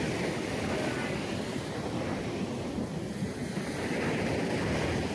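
Surf washing on the beach, swelling louder past the middle, with wind rumbling on the microphone.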